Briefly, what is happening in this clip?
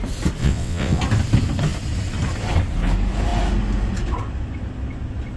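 Inside a city bus: a steady low engine and road rumble.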